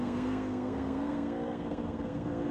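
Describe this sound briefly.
Dirt bike engine running under constant throttle changes, revving up and dropping back again and again, with a few sharp thumps along the way.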